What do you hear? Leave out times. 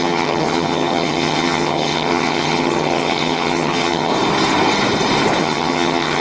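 AgustaWestland Merlin helicopter's three turboshaft engines and rotors running steadily: a high turbine whine over a broad rush of noise.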